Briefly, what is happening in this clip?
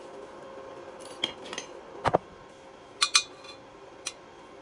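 Irregular scrapes, clinks and knocks of metal being handled on a steel worktable: galvanized square tubing and a bolted steel clamping jig, with a jig bolt turned by a gloved hand.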